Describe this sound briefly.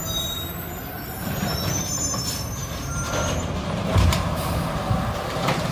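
Automated side-loader garbage truck running, with air-brake squeals and hisses and scattered metallic clanks and bangs.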